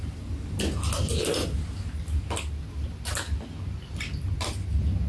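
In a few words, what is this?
cutlery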